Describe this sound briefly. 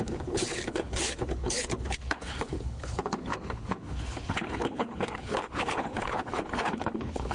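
A screwdriver prying at plastic retainers and a plastic cover panel being worked loose.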